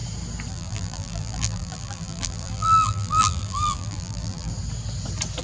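Three short animal calls, each rising then falling, about half a second apart, over a steady high insect drone.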